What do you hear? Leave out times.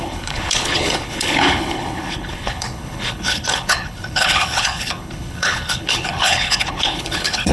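Scattered metal clinks and taps of hand tools and motorcycle parts being handled as the clutch cable is worked out of the sprocket cover. A few louder knocks stand out.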